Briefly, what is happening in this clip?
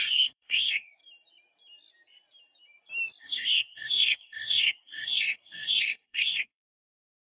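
Black-collared starling calling.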